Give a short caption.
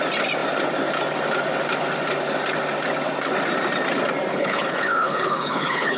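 Running sound of a 373 series electric train, sped up: a steady rumble with quick, regular wheel clicks over rail joints.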